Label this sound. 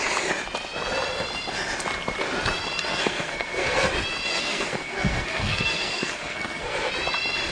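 animal call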